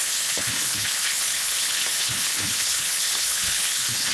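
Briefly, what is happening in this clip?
Steak frying in melted butter in a hot square pan: a steady, loud sizzle as tongs press and move the meat.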